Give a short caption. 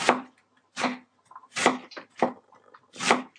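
Chef's knife slicing a head of white cabbage into thin shreds on a wooden cutting board.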